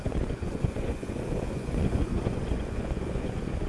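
Honda Africa Twin CRF1000L's parallel-twin engine running while riding, mixed with a dense, unsteady low rumble of wind buffeting the helmet-mounted microphone.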